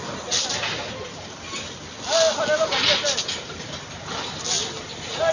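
Indistinct voices of people calling out, loudest about halfway through and again just before the end, over a steady hiss.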